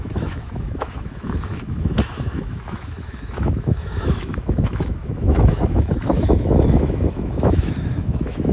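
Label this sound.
wind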